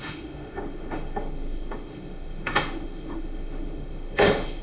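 Small clicks and light knocks of metal rifle parts being handled and fitted together. A few faint ticks come first, then a sharper click near the middle, then one loud click about four and a half seconds in.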